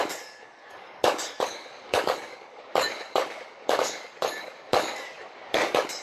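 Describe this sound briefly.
Gunfire from several shooters on a busy range.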